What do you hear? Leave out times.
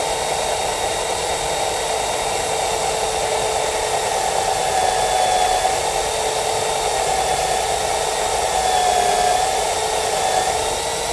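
IML Resi F300 resistance microdrill running as its thin needle bit drills into a timber piling: a steady motor whine whose pitch wavers slightly as the bit meets the wood's growth rings.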